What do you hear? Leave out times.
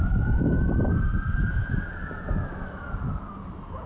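Emergency vehicle siren wailing, its pitch sweeping slowly up and down, over a low rumble on the microphone.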